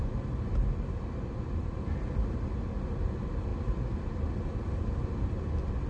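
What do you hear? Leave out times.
Steady low rumble of a car on the move, heard from inside the cabin: engine and road noise with no sudden events.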